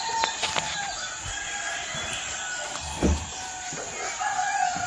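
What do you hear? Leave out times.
Chickens calling and clucking, with a rooster crowing among them, and a few sharp clicks.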